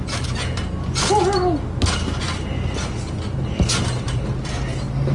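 Trampoline springs and frame clinking and creaking in short repeated strikes as a person bounces on the mat. A short high-pitched vocal sound that rises and falls comes about a second in.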